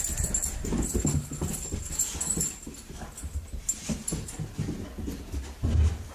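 Excited dogs at feeding time: dog sounds over a run of irregular thuds and scuffles, with one loud thump about five and a half seconds in.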